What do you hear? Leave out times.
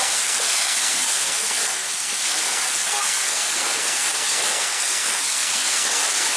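Steady wash of small waves breaking on a sandy shore, with a little wind on the microphone.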